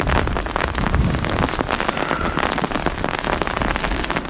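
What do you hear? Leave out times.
Falling snow hitting the fabric of an umbrella overhead: a dense, irregular run of tiny ticks that keeps up throughout.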